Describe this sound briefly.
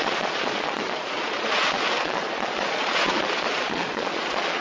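Fireworks and firecrackers going off in a dense, unbroken crackle of many rapid bangs.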